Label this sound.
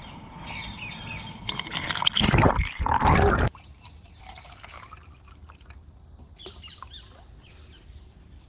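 pouring water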